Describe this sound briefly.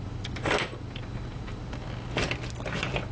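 A cat moving over papers on a workbench.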